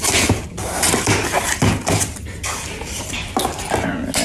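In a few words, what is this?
cardboard box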